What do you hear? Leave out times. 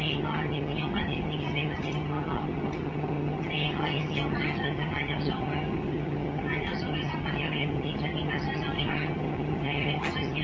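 Steady low cabin roar inside an Airbus A350 in flight, the noise of its Rolls-Royce Trent XWB engines and rushing air, with indistinct voices talking over it.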